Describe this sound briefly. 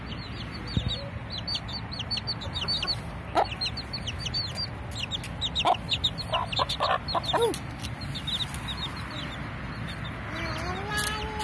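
Young chicks peeping rapidly in high, short, falling notes, mixed with a hen's lower clucking calls. A few sharp knocks stand out here and there.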